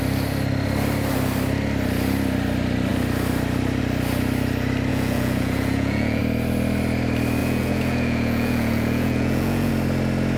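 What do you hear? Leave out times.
BMW R 1250 GS Adventure's boxer-twin engine running at low road speed, heard from the bike itself, its note rising and falling a few times as it pulls away and slows.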